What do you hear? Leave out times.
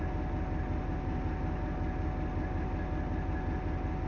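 Hastings DEMU's English Electric four-cylinder diesel engine running steadily, heard from the driving cab, with a low rhythmic beat and a constant whine over it.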